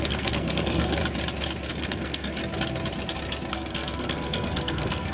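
A race boat's inboard engine idling steadily just after starting.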